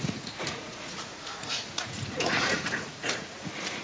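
Scattered knocks, clicks and rustling handling noise in a small room, with a louder scuffing spell a little past halfway.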